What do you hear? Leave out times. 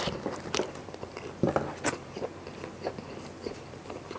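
Mouth-close chewing of a pizza slice.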